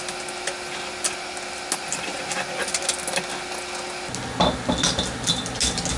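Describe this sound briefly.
Small clicks and taps of carbon-fibre gimbal plates, screws and a small tool being handled and fitted together on a wooden desk.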